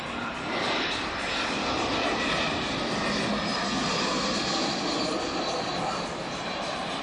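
Twin-engine jet airliner passing low overhead, its engines a loud steady rushing roar that slowly fades away over the last few seconds.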